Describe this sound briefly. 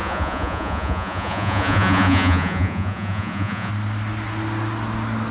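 Porsche 911 Turbo's twin-turbo flat-six driving past along the avenue.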